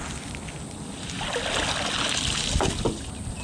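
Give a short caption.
A cast net hauled up out of the water, with water spattering and streaming off the mesh.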